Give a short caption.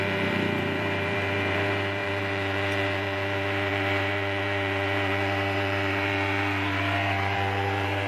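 Swingfog thermal fogger's pulse-jet engine running, a loud, steady buzzing drone as it puffs out insecticide fog.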